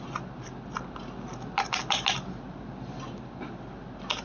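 Sharp clicks and taps as a nail polish bottle's cap and brush are worked open and handled: a quick run of about four clicks near the middle and two more near the end.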